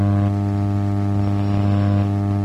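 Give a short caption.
Steady electrical mains hum on the broadcast audio: a low, even buzz with a ladder of overtones that doesn't change.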